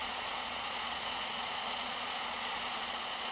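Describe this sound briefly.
Electric heat gun switched on with a click.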